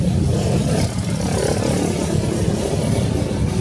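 Boat engine running with a low rumble, mixed with wind buffeting the microphone.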